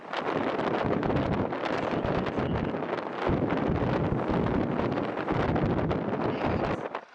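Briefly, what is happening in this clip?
Wind buffeting the microphone from a moving car, over road noise.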